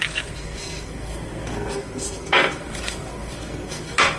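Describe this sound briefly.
Light metallic clinks, taps and scrapes, irregular and in clusters, as parts of a Coleman 125 ATV engine are handled: the cylinder, its timing chain and a screwdriver knocking against the metal.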